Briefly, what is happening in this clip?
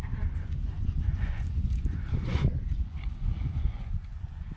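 Low, uneven rumble of buffeting on the camera's microphone, with a few faint clicks scattered through it.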